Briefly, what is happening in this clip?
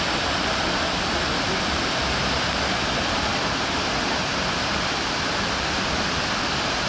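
Large plaza fountain's many water jets splashing down into the basin and spilling over its rim: a steady, even rush of water.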